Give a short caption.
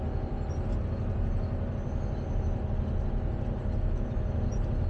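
Motor grader's diesel engine running steadily under load, a loud, even low drone with a steady hum.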